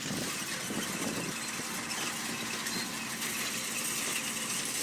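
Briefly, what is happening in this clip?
New Holland TD85D tractor's diesel engine running steadily under load as it pulls a seed drill through the field, with a steady hiss over it.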